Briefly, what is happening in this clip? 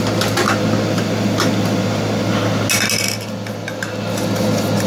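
Hard plastic toy garbage truck being handled: scattered single clicks.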